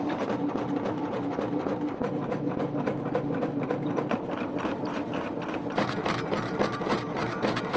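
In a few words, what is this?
noodle machine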